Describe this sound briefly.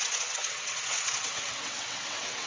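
KATO model of an E531 series electric train running past on model track.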